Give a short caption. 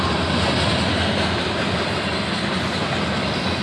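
Freight train of covered hopper cars and boxcars rolling past close by: a loud, steady noise of steel wheels running on the rails.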